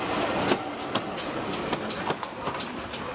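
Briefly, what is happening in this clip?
Railway passenger coaches rolling past close by, their wheels clicking over rail joints in an irregular clatter over a steady rumble.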